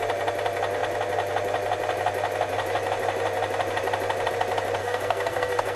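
Singer FM 2250 electric sewing machine running steadily at speed, stitching a buttonhole through denim: a constant motor hum with a fast, even ticking of the needle strokes.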